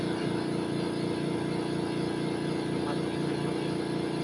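Air compressor running steadily, a low, even mechanical hum.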